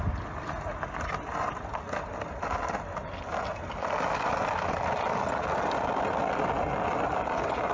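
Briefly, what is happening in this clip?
Skateboard wheels rolling and rattling over rough pavement while a dog pushes the board, with scattered clicks and knocks from the board.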